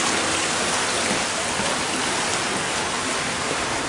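Water running steadily into an indoor ornamental pond: a constant, even rush of falling water.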